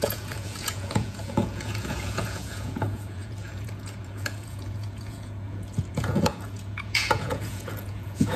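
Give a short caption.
A knife and a slotted metal spatula scrape and click against a baking dish as a portion of baked pasta is cut and lifted out. The pasta squishes softly, and a steady low hum runs underneath.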